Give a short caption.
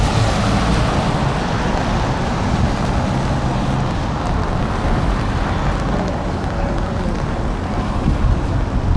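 Street traffic on wet pavement: engines running and tyres hissing as vehicles pass, with wind on the microphone.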